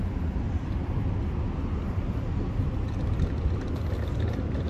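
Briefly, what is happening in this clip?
Dubai Metro train running, a steady low rumble of the carriage on the track.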